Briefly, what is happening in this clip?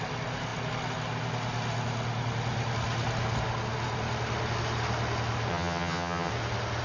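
Engines of a small yellow rail tractor and a rail-mounted Hitachi mini excavator running steadily with a low hum as the machines travel slowly along the track.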